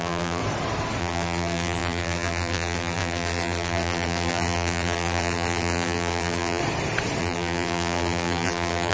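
Steady rushing of sea waves washing against a rocky shore in light drizzle, with a few faint taps.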